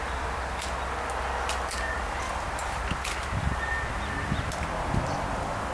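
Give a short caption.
Hand pruning shears snipping thin apricot branches.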